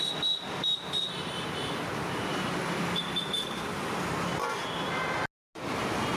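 Steady roadside traffic noise, with several sharp clinks of steel ladles on steel serving vessels and plates, a few ringing briefly. The sound cuts out for a moment near the end.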